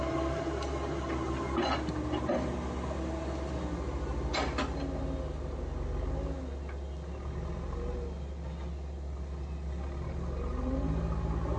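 Diesel engines of a backhoe loader and a tracked excavator running under load, their note rising and falling as they work. Three sharp knocks cut through: about two seconds in, again half a second later, and once more around four and a half seconds.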